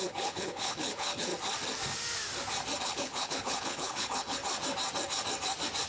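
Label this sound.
hand saw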